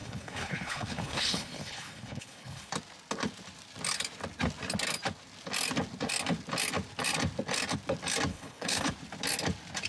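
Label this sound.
screwdriver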